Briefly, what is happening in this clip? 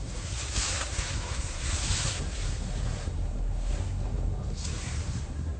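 Steady low rumble of road and engine noise inside a moving car's cabin, with a few swells of rushing noise.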